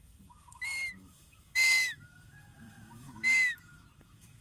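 A bird of prey calling: a series of shrill whistled screams, about one a second, each a short steady note that drops off at the end.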